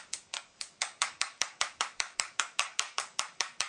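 Small ball-peen hammer tapping metal pins back into a Bosch 12V impact driver's impact mechanism: a steady run of quick, light metallic taps, speeding up to about five a second and stopping at the very end.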